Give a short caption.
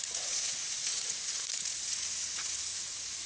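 Buttered steaks sizzling steadily on a cast-iron grate over a wood campfire, with many small pops and crackles through the hiss.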